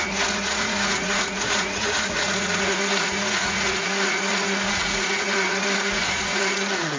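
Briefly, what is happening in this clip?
Electric mixer grinder (mixie) grinding a fried onion mixture to a fine paste.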